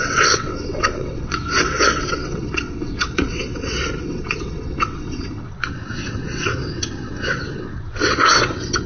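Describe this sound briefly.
A person chewing and biting meat off a chicken leg bone close to the microphone.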